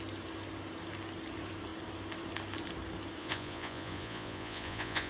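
Bread cup deep-frying in hot ghee: a steady sizzle with scattered sharp crackles and pops, over a low steady hum.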